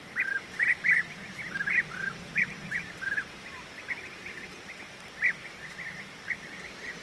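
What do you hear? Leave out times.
European bee-eaters calling.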